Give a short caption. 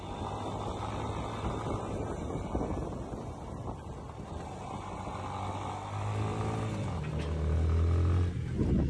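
Motorcycle engines revving up and easing off repeatedly, the pitch rising and falling as the riders accelerate and slow through tight turns between cones.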